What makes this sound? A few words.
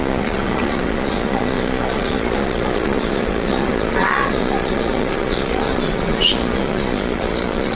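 chirping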